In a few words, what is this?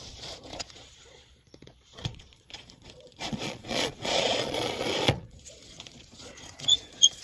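awning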